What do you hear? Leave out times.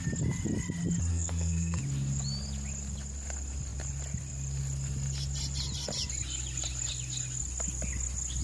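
Insects, crickets, chirring in one steady high tone.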